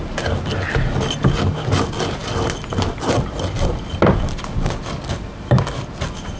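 A can rolled and pressed by hand across a painted board on a wooden workbench: low rubbing and scraping, broken by several sharp knocks, the loudest about four seconds in.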